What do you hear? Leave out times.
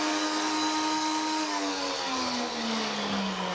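Schwarzbau TS250A table saw's motor whining at full speed.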